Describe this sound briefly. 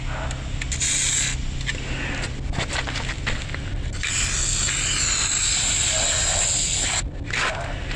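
WD-40 aerosol can spraying through its straw in four hissing bursts: two short ones.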